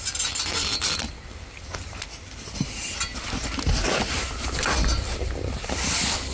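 Handling sounds as a canvas tent cover is tied onto a metal pipe frame: scattered light clicks and knocks, then two louder rustling scrapes of cloth and cord about four and five seconds in.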